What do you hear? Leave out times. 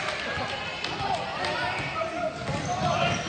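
Basketball bouncing on a hardwood gym floor during play, with voices of spectators and players calling out and talking throughout.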